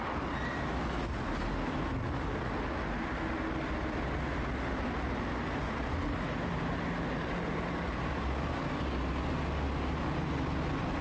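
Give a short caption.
Subway train running.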